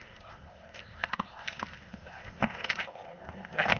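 Water sloshing and splashing with sharp clicks and knocks, heard through a camera held partly under water in shallow sea, and muffled voices of people wading, one of them about three seconds in.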